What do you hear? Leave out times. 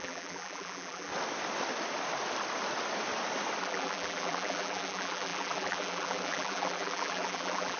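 Shallow rocky stream running over stones, a steady rush of water.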